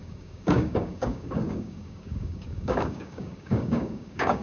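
Split firewood pieces knocking and clunking against each other as they are set and tossed onto a stacked pile. Several sharp wooden knocks come in clusters.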